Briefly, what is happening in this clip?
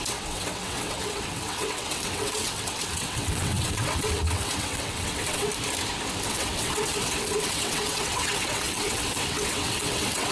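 Steady rain pattering, with many single drops ticking irregularly close by.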